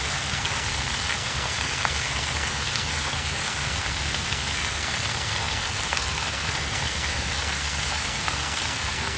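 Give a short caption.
A stream of water pouring from an overhead pipe spout and splashing onto stone paving: a steady, even rush of falling water.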